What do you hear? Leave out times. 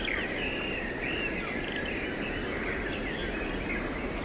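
A chorus of many birds singing at once: overlapping chirps and rising and falling whistles over a steady low background noise.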